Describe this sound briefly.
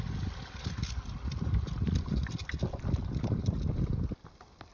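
Bacon and eggs sizzling in a frying pan on a portable gas stove, with fine crackles and pops of spattering fat.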